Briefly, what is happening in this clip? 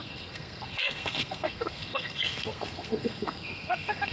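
Chickens clucking in short, scattered calls.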